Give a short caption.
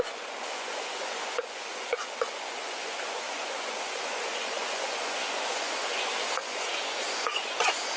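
Shallow forest stream running steadily.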